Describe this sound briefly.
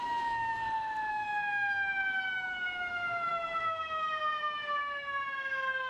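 A fire truck's mechanical siren winding up in short rises and coasting down in long, slowly falling wails, growing louder as the ladder truck approaches and passes.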